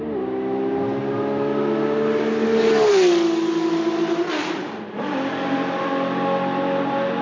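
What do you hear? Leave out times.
Porsche 917K's air-cooled flat-12 racing engine at full throttle as the car accelerates past.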